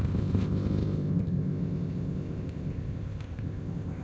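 A motor vehicle's engine running close by with a low hum, loudest in the first couple of seconds and then slowly fading.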